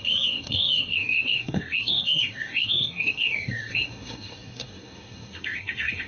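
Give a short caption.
A songbird singing: a long phrase of rapid warbling, chirping notes.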